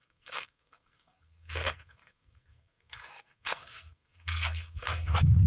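Dry corn leaves rustling and tearing as they are stripped by hand from the stalks. They come in short separate bursts that get busier and louder towards the end.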